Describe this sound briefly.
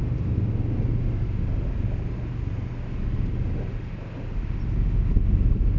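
Road and tyre noise inside the cabin of an electric Tesla at highway speed.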